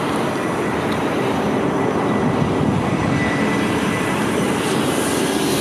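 Steady, even rushing drone with a faint hum, unchanging throughout.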